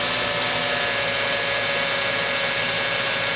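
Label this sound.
car engine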